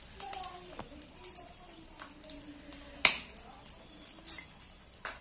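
Scattered sharp pops and crackles from a tiny wood fire frying a patty in hot oil in a miniature kadhai, the loudest pop about two and a half seconds in.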